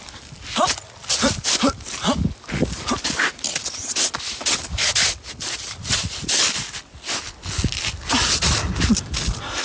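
Boots scuffing and crunching on snow-covered lake ice in an irregular run of short scrapes and crunches as she shuffles and slides about.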